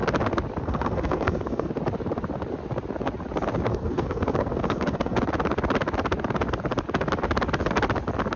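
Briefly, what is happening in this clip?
Wind buffeting the microphone: a loud, continuous rumbling rush that swells and dips unevenly, with frequent crackles.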